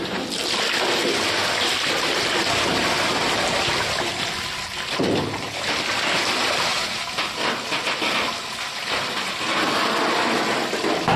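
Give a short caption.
Water gushing out of a tipped galvanized steel willow-soaking tub and splashing onto paving stones.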